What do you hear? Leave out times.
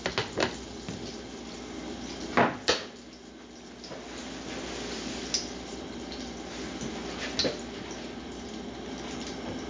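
Butter and avocado oil foaming and sizzling steadily in a skillet, with a spatula knocking and scraping against the pan a few times.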